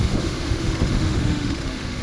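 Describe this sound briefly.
Wind buffeting the microphone while cycling, with the drone of vehicle engines on the highway slowly rising and falling in pitch.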